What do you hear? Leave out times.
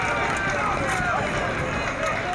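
Several voices shouting over one another on a football pitch, players and spectators calling out at once.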